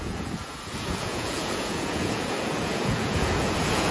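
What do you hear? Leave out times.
Small waves breaking and washing up onto a sandy beach.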